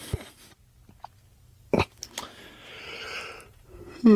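A man's breathing with a long soft exhale, a single sharp click about two seconds in, and near the end a short, loud wordless vocal sound falling in pitch, like a grunt.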